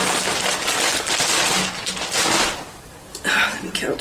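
A bag rustling and crinkling as a cross-stitch project is slipped back into it, with one sharp snap about two and a half seconds in.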